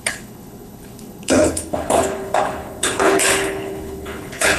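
Stainless steel sanitary valve and its clamp fitting clinking and knocking against the stainless steel boil kettle's port as the valve is fitted. A series of sharp metallic clinks, one about three seconds in ringing on briefly.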